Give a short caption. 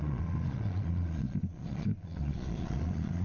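A motor vehicle on the move: a steady, low engine hum with road noise.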